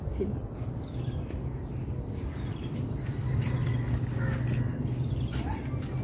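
Outdoor ambience dominated by a steady, high-pitched insect drone, with a low hum underneath and a few faint chirps.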